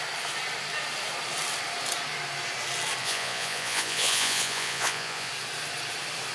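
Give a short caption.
Steady outdoor background hiss.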